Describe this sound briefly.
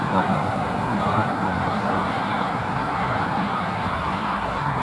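Steady outdoor traffic noise from passing road vehicles, swelling a little as cars go by.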